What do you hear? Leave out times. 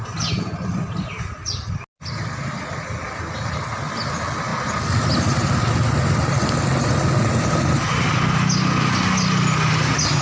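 Street ambience of motor traffic running past.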